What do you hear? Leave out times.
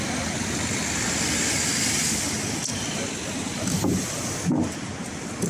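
Steady street traffic noise on a city boulevard, with vehicles passing.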